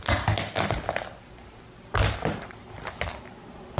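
Wax birthday candles stuck in a banana snapping and crunching under a shoe on a wooden floor: a quick run of sharp cracks in the first second, more from about two seconds in, and one more near the end.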